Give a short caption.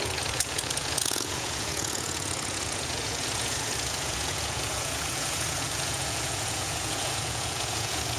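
Motorcycles, mostly cruisers, riding past one after another at parade pace, their engines a steady, even rumble.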